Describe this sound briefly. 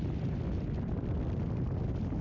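Steady wind buffeting the camera microphone of a paraglider in a steep banked acro turn: a loud, dense rumble with no breaks.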